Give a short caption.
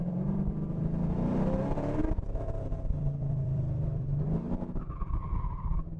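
LS7 7.0-litre V8 heard from inside the car, revving up and dropping back again and again as the driver accelerates and lifts through an autocross course.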